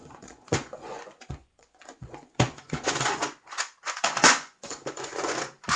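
Plastic bubble packaging crinkling and rustling as it is handled, with irregular sharp clicks and knocks of plastic storage cases on a tabletop.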